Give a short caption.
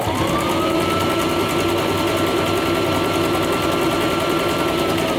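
Brother electric sewing machine stitching a long basting stitch.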